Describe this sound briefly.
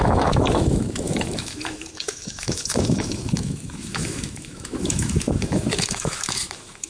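Bicycle ridden along a forest dirt path.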